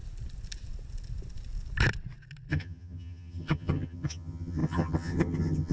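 Underwater, a speargun fires with one sharp crack about two seconds in, followed by scattered clicks and knocks from the loose spear shaft and line, over a steady low rumble of water.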